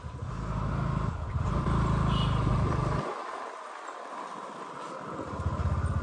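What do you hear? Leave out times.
Motor scooter running as it rides along, with wind buffeting the microphone.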